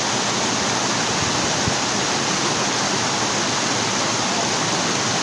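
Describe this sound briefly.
Creek water rushing steadily over a low rock ledge in a small cascade.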